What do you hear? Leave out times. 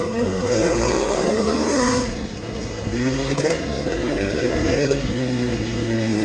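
Yamaha YZ465G's two-stroke single-cylinder engine under hard riding, its pitch climbing and dropping again and again as the rider opens the throttle, shifts and backs off.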